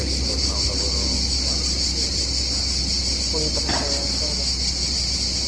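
Steady, high-pitched buzzing drone of cicadas in the surrounding trees, with faint voices in the background.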